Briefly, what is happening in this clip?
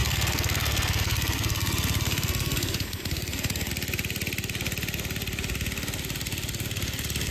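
Homelite Spitfire go-kart's two-stroke engine running as the kart is driven, revving up and easing off.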